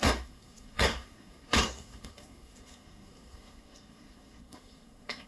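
Four sharp chopping blows, about one every three-quarters of a second, then they stop; a couple of faint clicks near the end.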